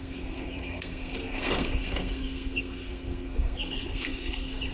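A baitcasting reel is cranked as a topwater lure is worked back across the water, with a few sharp clicks along the way. A steady low hum runs underneath, and small birds chirp faintly.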